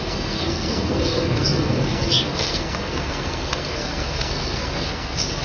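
Outdoor ambience: a steady low rumble with a few short, high bird chirps around the middle and again near the end.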